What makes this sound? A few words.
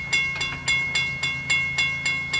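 bell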